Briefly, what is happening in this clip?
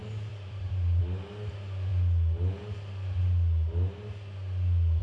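Toyota GR Yaris RZ's 1.6-litre turbocharged three-cylinder engine free-revved in short throttle blips through a BLITZ Nur-Spec Custom Edition all-stainless exhaust with carbon-red tails.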